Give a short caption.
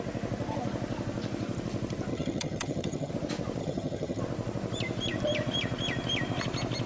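A steady low motor hum with a fast, even pulse runs throughout.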